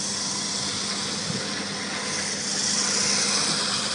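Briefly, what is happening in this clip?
Radio-controlled drift car driving and sliding on a smooth concrete floor.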